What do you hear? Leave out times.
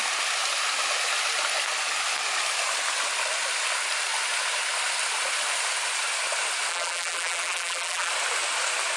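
Small waterfall: thin streams of water falling and trickling down a steep rock face into a pool, with a steady, even rush of water.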